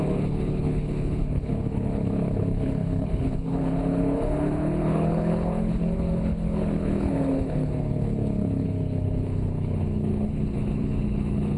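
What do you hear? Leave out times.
Turbocharged Subaru Forester XT flat-four engine heard from inside the cabin, pulling hard and easing off again and again through a run of corners, its pitch rising and falling repeatedly. The car is COBB-tuned.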